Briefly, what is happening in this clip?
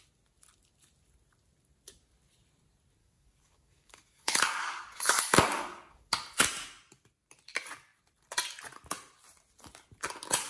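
Slime being squeezed out of small plastic tubs and pressed and kneaded into a bowl of mixed slime.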